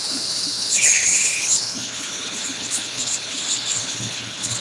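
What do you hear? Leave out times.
Jeweler's soldering torch hissing.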